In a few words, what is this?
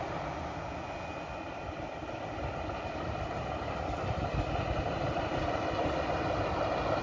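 diesel locomotive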